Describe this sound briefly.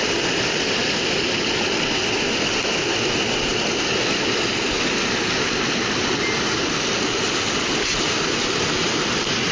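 Steady rush of whitewater from a rain-swollen creek.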